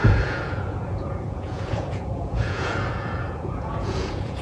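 A man's faint, heavy breathing from exertion: several breaths in and out, each a soft hiss, while he does leg raises. One soft low thump comes just after the start.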